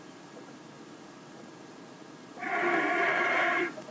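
Beginner playing one breathy note on a concert flute, an attempt at a G. It starts about two and a half seconds in and is held for a little over a second.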